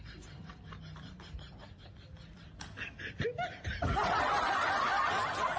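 Laughter: a few short snickers, then loud, dense laughter breaking out about four seconds in and carrying on.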